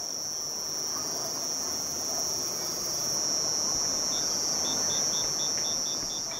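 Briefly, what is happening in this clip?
Insect chorus, crickets: one steady high-pitched trill throughout.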